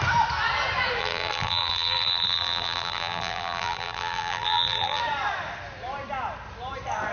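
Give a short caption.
Indoor volleyball play: the ball being struck and bouncing on the hardwood court, a few short high sneaker squeaks, and indistinct calls and chatter from players and spectators, echoing in the gym.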